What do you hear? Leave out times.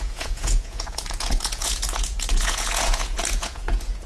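Foil trading-card pack wrappers crinkling and tearing as they are opened by hand, in irregular bursts.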